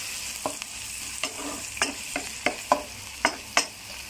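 Sliced onions frying in oil in a pan, a steady sizzle, with a spatula scraping and clicking against the pan about a dozen times as they are stirred. It begins after a short moment of silence.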